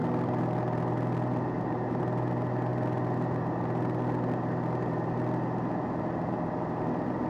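Light single-engine propeller aircraft's engine and propeller running with a steady, even drone, heard inside the cockpit in flight.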